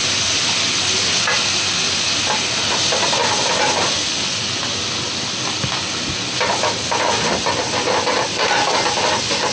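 Salmon fillet sizzling in a hot sauté pan with tomatoes, shallots and beer, steady frying hiss throughout. Metal tongs clink and scrape against the pan, a few times early and in a quick flurry over the last few seconds.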